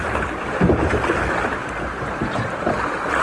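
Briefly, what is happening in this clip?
Log flume boat floating along a fibreglass water channel: rushing, splashing water with wind buffeting the microphone and frequent short knocks.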